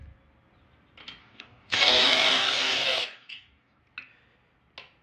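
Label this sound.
cordless ratchet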